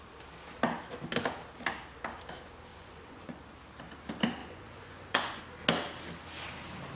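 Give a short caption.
Irregular sharp clicks and knocks of hard plastic: the retaining clips of a car's windscreen cowl panel being pried out and handled, many separate snaps spread throughout.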